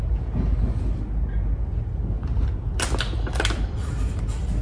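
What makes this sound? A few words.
clicks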